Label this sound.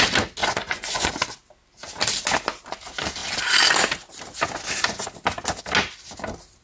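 paper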